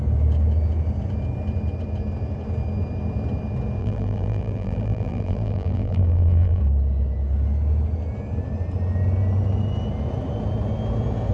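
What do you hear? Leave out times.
Polaris Ranger EV electric utility vehicle driving on pavement.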